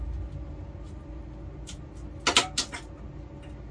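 A quick cluster of sharp plastic clicks and clatters about two and a half seconds in, from the plates of a manual capsule-filling machine being handled, over a steady low hum.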